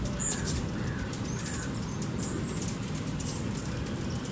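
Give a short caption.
Hummingbirds at nectar feeders giving scattered short, high chips and ticks.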